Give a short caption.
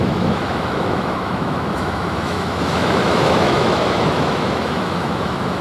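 Sea waves washing in, with wind on the microphone.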